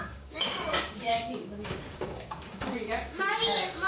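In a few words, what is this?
child voice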